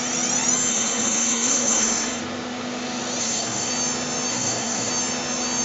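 Windshield wiper motor driven as a servo by an H-bridge MOSFET controller, swinging its crank to a new position on command: a high whine that rises as it speeds up, holds, drops away about two seconds in, then rises again about three seconds in. A steady low hum runs underneath.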